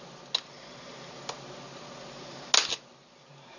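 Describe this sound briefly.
Plastic latches of a Toshiba Satellite laptop's display lid clicking and snapping as the lid is pried apart: a few sharp snaps.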